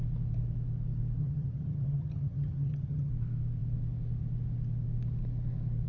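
A steady low hum in the background, with a few faint, scattered clicks of a computer mouse.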